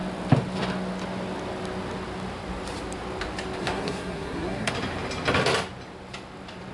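Fanuc 20S AC servo motor (A06B-0502-B756) running on a test bench with a steady hum. A few light clicks and a short scraping rustle come about five seconds in, and the hum is quieter after that.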